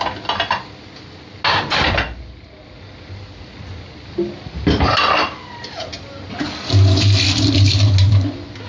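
A few clinks and knocks of plates and a knife on a stone counter, then a kitchen tap running into a steel sink from about six and a half seconds in as tomatoes are rinsed under it.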